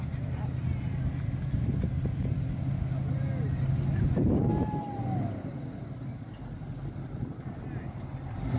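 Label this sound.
car engine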